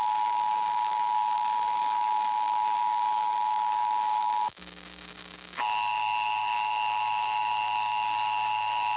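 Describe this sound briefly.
Emergency Alert System test over FM radio.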